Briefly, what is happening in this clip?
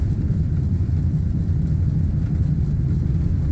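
Steady low rumble inside the cabin of a Boeing 777 airliner rolling on the ground: the jet engines and the wheels on the pavement, holding level with no spool-up.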